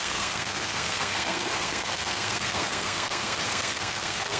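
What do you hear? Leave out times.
Steady rain falling on garden foliage: an even hiss, with a few sharper single drop hits now and then.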